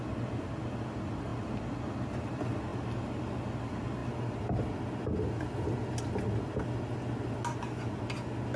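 Kitchen cookware at the stove: a steady low hum and hiss, then from about halfway a string of sharp clinks and knocks of a spoon and a pan against metal and earthenware pots as a pan of yukgaejang is stirred and tipped into a ttukbaegi. The sound cuts off suddenly near the end.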